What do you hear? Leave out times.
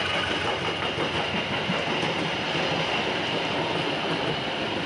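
A diesel-hauled passenger train running through a station.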